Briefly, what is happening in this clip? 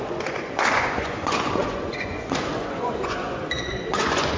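Badminton doubles rally.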